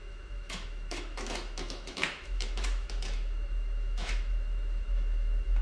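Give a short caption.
Duct tape being pulled off the roll.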